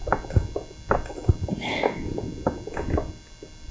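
Irregular small clicks and knocks of hands handling wiring and plastic parts inside a mobility scooter's steering column, with a brief rustle about two seconds in.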